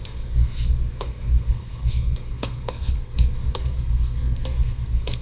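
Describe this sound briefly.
Tablet-PC stylus tapping and clicking on the screen during handwriting.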